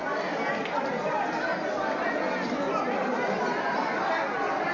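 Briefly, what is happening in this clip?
Crowd of many people talking over one another in a continuous dense babble of voices.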